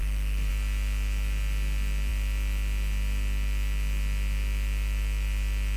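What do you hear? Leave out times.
Steady low electrical hum, with faint steady higher tones above it.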